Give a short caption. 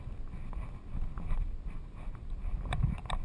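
Rumbling and rubbing noise from a GoPro strapped to a moving dog's back, with a few sharp clicks and knocks.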